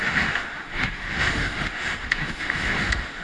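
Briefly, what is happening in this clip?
Kayak paddle strokes splashing.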